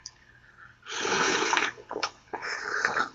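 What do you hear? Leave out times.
A person sipping from a small shot glass.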